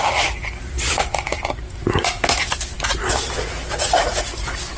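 Hands handling a thick cardboard board book and lifting one of its cardboard flaps: a few faint sharp taps and soft scrapes and rustles of the stiff pages.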